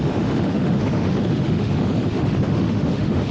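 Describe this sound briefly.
Freefall wind rushing over the microphone of a camera falling with a tandem skydive: a steady, unbroken rush of noise that holds the same level throughout.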